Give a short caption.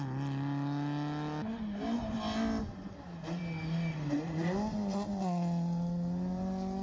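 Rally car engines revving hard through a hairpin. The engine note climbs and drops again and again as the cars brake, change gear and accelerate out of the corner.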